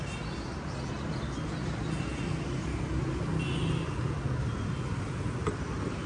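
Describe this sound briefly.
Steady street traffic noise: a continuous low rumble of passing motor vehicles, with a few faint short tones.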